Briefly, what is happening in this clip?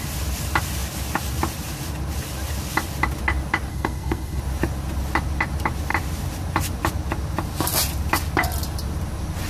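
Stone hand mill grinding dried corn. First comes a run of sharp separate clicks of dry kernels.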